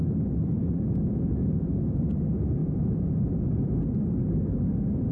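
Steady low rumble of an Airbus A320 heard from inside the passenger cabin as the airliner rolls slowly on the ground: engine and airflow noise with no change in pitch.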